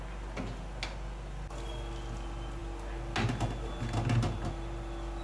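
A mesh strainer of drained parboiled rice knocking and rattling against a stainless steel sink in a short cluster about three to four seconds in, over a steady background hum.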